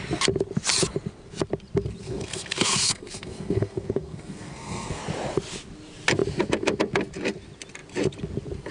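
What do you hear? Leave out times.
Water splashing and sloshing as a long metal pole is worked through weedy pond water, with scrapes, clicks and knocks of gear against a metal fishing platform. The splashing is densest early on; separate sharp knocks and clicks follow.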